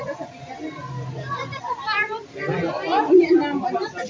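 Background chatter of several people talking at once, with children's voices among them.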